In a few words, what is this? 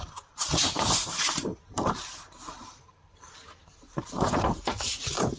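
paper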